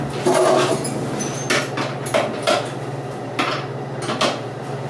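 Kitchen utensils and dishes being handled: a string of short knocks and clinks, the loudest about half a second in, over a steady low hum.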